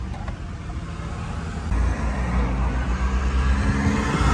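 Steady vehicle noise inside a car, a low hum under a noisy hiss, growing louder from about two seconds in, with a couple of faint clicks near the start.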